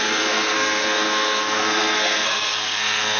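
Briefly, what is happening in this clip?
Backpack cotton picker's small engine running steadily at constant speed, driving the picking wand as it works through the cotton plants.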